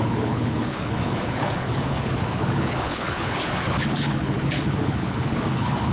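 Steady, loud ambience of a busy dosa griddle counter: a low rumble under a hiss. A few light metal clicks of utensils come a little past the middle.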